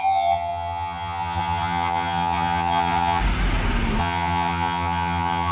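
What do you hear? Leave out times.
Emergency vehicle siren.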